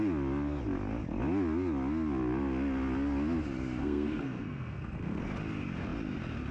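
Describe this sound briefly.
Dirt bike engine revving up and down as it is ridden, its pitch rising and falling again and again.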